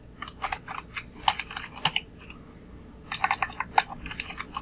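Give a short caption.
Computer keyboard keystrokes as a word is typed.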